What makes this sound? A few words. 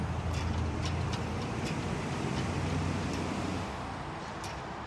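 excavator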